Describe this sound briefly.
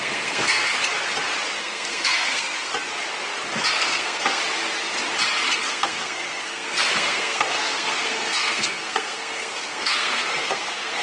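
Fish processing machines and conveyors running, with a steady clattering rattle, frequent short knocks and a faint hum.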